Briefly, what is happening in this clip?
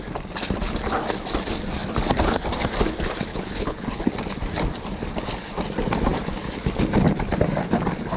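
Wind buffeting the action camera's microphone over the tyres of a Specialized Turbo Levo electric mountain bike rolling fast down a dry, leaf-strewn dirt trail, with frequent knocks and rattles from the bike over the rough ground.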